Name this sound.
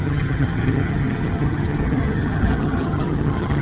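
wheel loader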